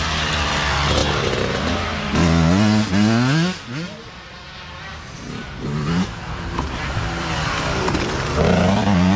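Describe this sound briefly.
Several youth dirt bikes ride past one after another, their small engines revving up repeatedly through the gears and dropping back between throttle pulls.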